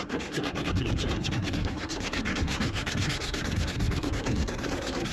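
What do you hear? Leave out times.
Drill-driven number one sanding disc wet-sanding a plastic headlight lens, a continuous gritty rubbing. It is the first abrasive stage, cutting away the yellowed, oxidised surface of the lens.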